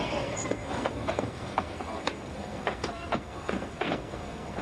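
Narrow-gauge passenger coaches rolling past close by, their wheels clicking irregularly over the rail joints above a steady rumble.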